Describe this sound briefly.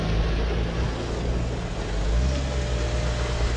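Jeep Wrangler's engine running at low speed as it crawls over a rocky off-road trail, with wind buffeting the microphone and tyre and gravel noise.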